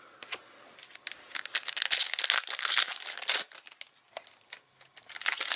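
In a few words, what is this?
pack wrapper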